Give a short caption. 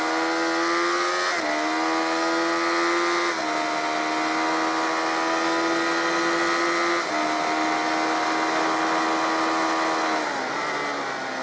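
Yamaha FZ600's air-cooled inline-four engine under race use, heard from an onboard camera: revs falling on braking into corners and rising again on the way out.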